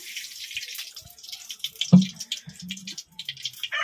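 Cooking oil poured in a thin stream from a plastic jug into a blackened kadai on a wood-fired mud stove, a hissing, crackling pour for about two seconds. One sharp knock follows, and a rooster starts crowing near the end.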